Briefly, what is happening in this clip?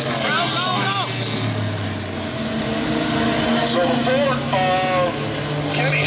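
Several Renegades-division race car engines running around a short oval, their pitch rising and falling as the cars pass and change speed.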